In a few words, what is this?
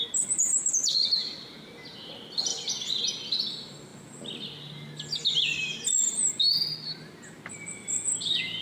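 birds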